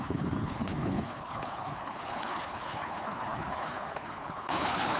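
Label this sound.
traffic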